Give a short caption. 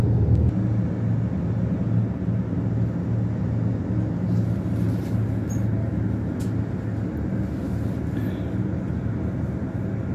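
Bus engine running with a steady low hum, heard from inside the passenger cabin.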